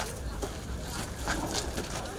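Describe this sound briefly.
Crowd of people walking together through a busy market: indistinct voices mixed with footsteps and scattered short clicks and knocks.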